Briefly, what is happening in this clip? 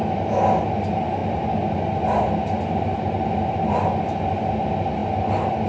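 A person doing repeated wood chop reps with a hand weight.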